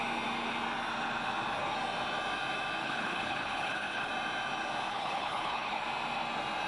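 Heat gun blowing steadily with a faint whine from its fan, shrinking heat-shrink tubing onto a crimped battery cable lug.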